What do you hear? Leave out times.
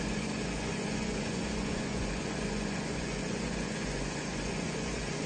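Tracked hydraulic excavator's diesel engine idling steadily, a constant low hum.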